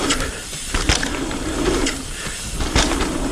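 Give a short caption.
Mountain bike on Hunt Enduro Wide 27.5 wheels riding a dirt-jump line: tyres rolling on packed dirt over a low rumble.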